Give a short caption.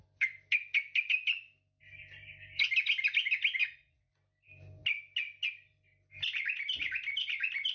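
Yellow-vented bulbul singing loudly.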